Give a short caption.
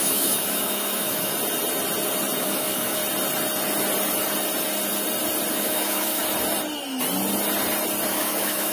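Electric pressure washer running steadily, its motor-pump hum under the hiss of the water jet spraying the quad bike.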